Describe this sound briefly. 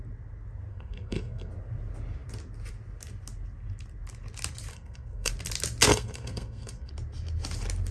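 Photocards and paper inclusions being handled and laid out: light rustling, sliding and tapping of card and paper.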